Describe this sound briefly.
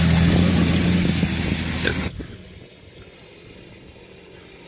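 Nissan Patrol off-roader's engine working hard as it drives through a deep muddy puddle, with water splashing around the wheels; the engine note rises and falls under load.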